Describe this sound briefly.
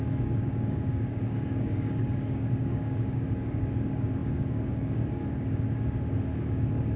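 Steady cabin noise of an Airbus A350-900 in its climb: the low drone of the Rolls-Royce Trent XWB turbofans and the rush of airflow, with a few faint steady tones held over it, heard from inside the cabin.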